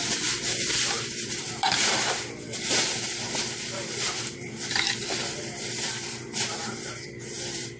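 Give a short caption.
A metal fork mixing mayonnaise-dressed shredded cabbage in a dish.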